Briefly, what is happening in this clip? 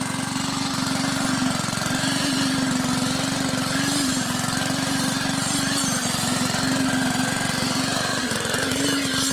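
Small engine of a concrete needle vibrator running steadily at working speed while its flexible-shaft poker is worked into wet concrete.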